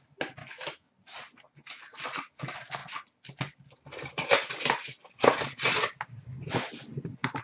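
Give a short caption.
A cardboard hockey card box being opened and its wrapped packs handled: a quick, irregular run of short rustles, scrapes and tearing sounds of cardboard and pack wrappers.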